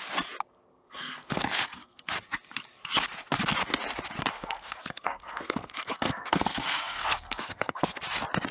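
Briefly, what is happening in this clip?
A Dalmatian's mouth and fur right against a camera's microphone: dense, irregular scraping, crackling and clicking as she chews at the camera.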